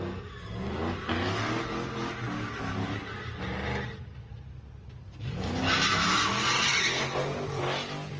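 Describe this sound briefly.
Chevy Silverado pickup doing donuts: the engine revs hard and unsteadily while the rear tyres spin and squeal on the pavement.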